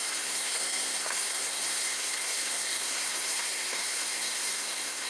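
DCC-fitted Sentinel four-wheel model locomotive running along the track, very smooth and quiet: a faint steady hiss of motor and wheels, with two faint clicks, about a second and a half and three and a half seconds in.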